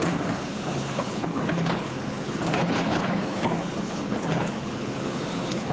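Doosan crawler excavator's diesel engine running steadily under load while its toothed bucket scrapes and digs into soil, with irregular crunches and clatter of earth and stones against the bucket.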